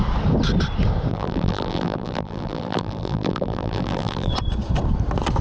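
Handling noise in an aluminium boat: scattered sharp clicks and knocks over a low wind rumble on the microphone, with a brief squeak about four and a half seconds in. The clicks crowd together near the end as the snap lid of a plastic bait cup is pried off.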